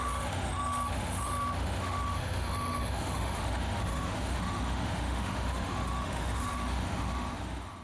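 Fire truck's diesel engine rumbling close by, with a backup alarm beeping steadily about twice a second. The sound cuts off abruptly near the end.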